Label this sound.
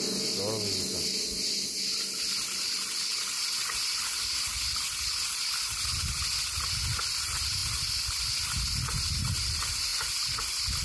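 cicadas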